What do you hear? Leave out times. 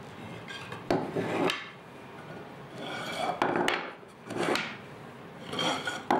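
Planed hardwood strips being laid down and pushed together on a plywood workbench.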